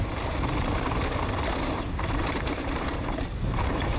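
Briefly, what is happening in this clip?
Mountain bike descending a loose, rocky dirt trail at speed: wind buffets the microphone while the tyres crunch over gravel and the bike rattles with frequent sharp knocks over rocks and bumps.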